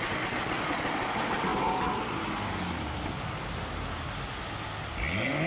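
Cars pulling away on a wet road, engines and tyre hiss on wet tarmac; about five seconds in, a car engine revs up sharply and keeps revving in short pulls.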